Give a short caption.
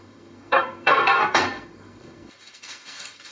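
Glass and metal kitchenware clattering on a stone countertop: a glass baking dish being handled and a metal spoon clinking. The clatter comes in about four short bursts.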